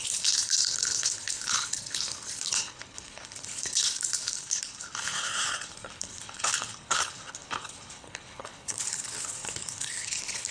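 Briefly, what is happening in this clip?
Crack-Ups popping candy crackling in the mouth.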